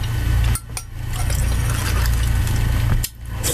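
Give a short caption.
A metal spoon clinks against a ceramic mug of soup while the soup is spooned up and sipped, over a steady low hum.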